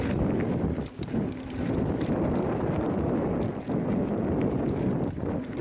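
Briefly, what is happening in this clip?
Mountain bike ridden down a trail: wind buffeting the microphone over the rattle of tyres and bike on rough ground.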